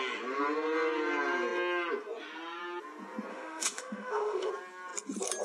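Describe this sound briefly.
Cattle mooing: a run of long, drawn-out calls that rise and fall in pitch, punctuated by several sharp clicks.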